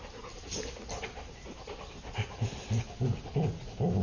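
A young yellow Labrador gives a quick run of short, low play growls, about four a second, starting about halfway through, while mouthing a plush tiger toy.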